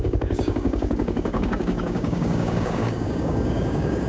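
Helicopter rotor chopping steadily in a rapid, even beat.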